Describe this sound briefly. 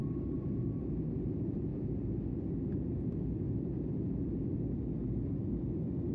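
Steady in-flight cabin noise of an Airbus A320 airliner, a low, even rumble of jet engines and rushing air heard from a seat by the window.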